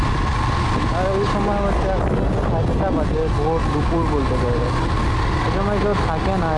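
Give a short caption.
Wind buffeting the microphone over a motorcycle's running engine while riding along a road.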